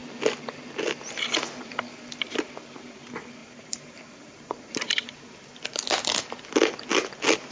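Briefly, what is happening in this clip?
Someone biting and chewing crunchy food close to the microphone: a run of crisp crunches, a pause with a few small ones.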